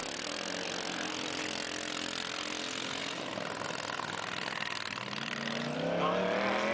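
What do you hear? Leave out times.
Racing lawn mower engines running hard, their pitch rising and falling repeatedly as the mowers accelerate and pass.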